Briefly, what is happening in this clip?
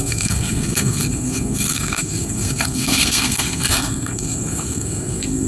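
Fingers digging and scraping in dry, crumbly soil and leaf litter around a caladium plant, with scattered crackles and small tearing snaps as roots and dry stems give way.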